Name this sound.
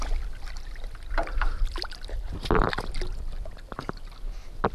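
fish splashing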